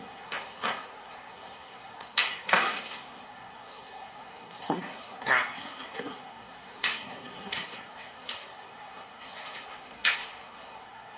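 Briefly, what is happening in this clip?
Vinyl electrical tape being pulled off its roll and wrapped around a spliced wire, in short scattered rips, with small clicks and rustles of wires being handled.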